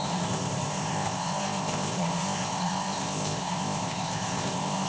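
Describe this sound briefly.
KAAZ URP260AL-TB26 brush cutter's 25cc two-stroke engine running at high revs while cutting grass, its pitch wavering as the blade meets the grass.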